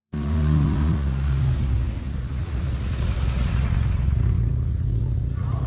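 Police motorcycle engine running close by as it rides past, cutting in abruptly about half a second in, with a rushing noise that fades about four and a half seconds in.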